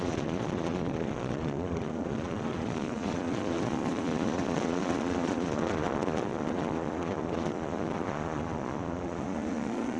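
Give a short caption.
Snowmobile travelling at speed: wind rushing over the microphone with the engine's drone underneath.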